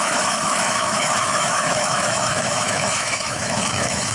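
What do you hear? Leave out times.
Hand ice auger's blades grinding down through lake ice.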